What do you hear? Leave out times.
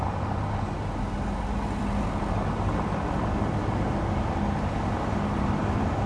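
City road traffic: engines running and tyres on the road.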